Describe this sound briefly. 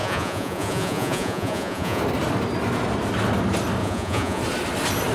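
Freight cars rolling slowly past on the rails: empty autoracks and intermodal container well cars, with wheels clicking over rail joints and a faint high wheel squeal.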